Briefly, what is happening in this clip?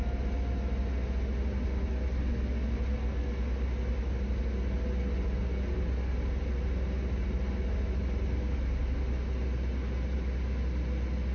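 Interior of a Scania Enviro400 MMC gas-powered double-decker bus on the move.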